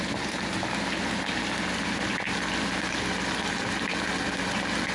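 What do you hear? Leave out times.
Batter-coated chicken pieces deep-frying in hot oil: a steady bubbling sizzle with frequent sharp crackles and pops. A steady low hum runs underneath.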